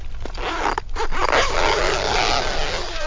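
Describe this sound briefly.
A rasping, scraping noise in several long strokes, broken by abrupt gaps.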